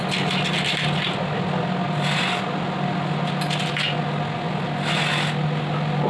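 Matchstick heads flaring with short fizzing bursts as they are pressed against a hot soldering iron tip, several times, with small handling clicks in between. A steady low hum runs underneath.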